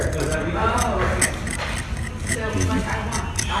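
A knife blade scraping and cutting into a block of compacted sand, in a quick run of short scrapes.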